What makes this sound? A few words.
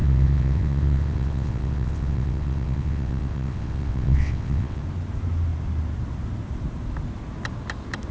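vehicle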